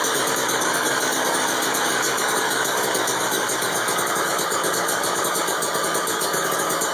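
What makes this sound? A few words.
motorcycle engine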